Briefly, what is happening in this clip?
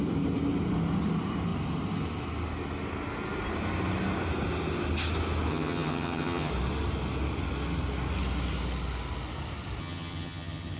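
Street traffic on wet pavement.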